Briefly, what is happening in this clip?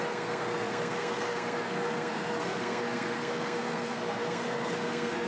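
Steady, loud industrial machine noise: a constant rushing drone with a steady hum and no distinct hammer blows.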